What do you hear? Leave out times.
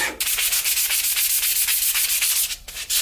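Hand file scraping across steel in quick strokes.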